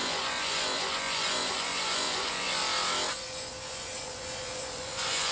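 Belt-driven grinding wheel grinding a steel sheet, a steady harsh rasp. About three seconds in, the grinding stops for a couple of seconds and only the hum of the spinning wheel is left, then the metal is pressed back on and the rasp resumes.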